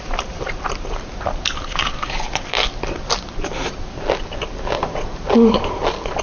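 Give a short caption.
Close-miked eating: steady chewing and crunching of spicy stir-fried squid and pork belly with glass noodles and raw green pepper, full of small wet mouth clicks.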